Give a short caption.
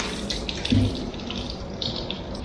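Water trickling and running in a salon shampoo basin.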